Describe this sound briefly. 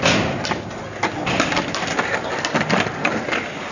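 Skateboard wheels rolling on concrete, with repeated sharp clacks of boards hitting the ground and ramps.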